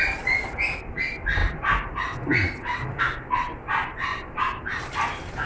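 A small dog yapping over and over in quick, high-pitched yaps, about three a second.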